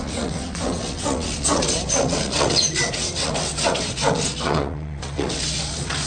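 Quick, even scraping strokes of a long bar shaving cured closed-cell spray foam off wooden wall studs, about five or six rasps a second, stopping about four and a half seconds in. A steady low hum runs underneath.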